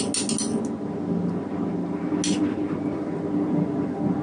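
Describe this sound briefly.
Metal spoon and fork clinking against a ceramic plate as food is served onto rice.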